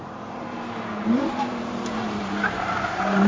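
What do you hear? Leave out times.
Nissan R35 GT-R's twin-turbo V6 driven hard past the listener several times, revving up through the gears and dropping in pitch as it lifts off for corners.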